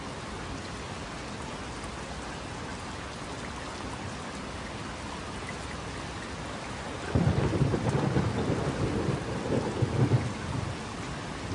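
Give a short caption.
Steady rain hissing.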